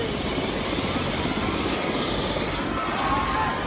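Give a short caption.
Helicopter running on the ground with its rotor turning: a loud, steady rush of noise with a steady high whine from the turbine, and scattered voices shouting over it.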